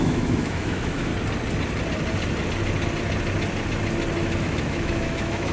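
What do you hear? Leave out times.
JCB 437 wheel loader's diesel engine running steadily.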